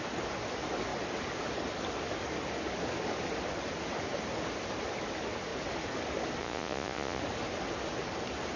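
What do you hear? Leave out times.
Fast-flowing river water rushing past in a steady, even rush.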